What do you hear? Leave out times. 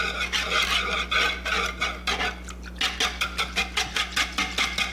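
Stainless steel wire whisk beating a liquid soup and broth mixture in a plastic mixing bowl. It starts as a fast, continuous swishing scrape.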